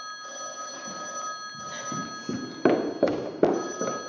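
A telephone bell ringing, a bright ring of several steady tones that runs for nearly three seconds, stops, and starts again about a second later. Three loud thuds come in quick succession in the gap.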